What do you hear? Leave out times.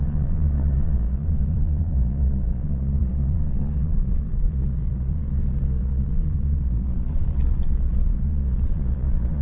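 Steady low rumble of a vehicle on the move, even and unbroken, with no distinct events.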